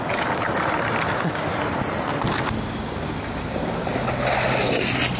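Snowskate deck sliding and scraping over packed snow and ice, with a few sharp knocks, the loudest about one and a half seconds in. A steady low hum joins about two-thirds of the way through.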